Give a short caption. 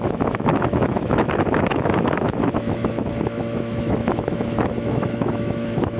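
Small outboard motor running at a steady speed, pushing an open dinghy through the water, with wind buffeting the microphone and the wash of the wake.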